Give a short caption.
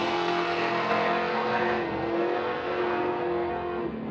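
Drag-racing cars accelerating hard down the strip, engines at high revs, their pitch dipping and climbing again several times.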